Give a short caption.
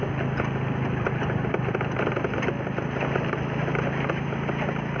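A two-wheeler's engine running as it is ridden, with steady road and wind noise; the engine note drops and rises a few times with speed.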